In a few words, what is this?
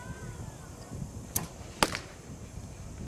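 knock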